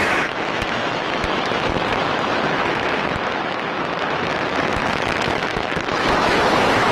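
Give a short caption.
Scuba diver breathing through a regulator underwater.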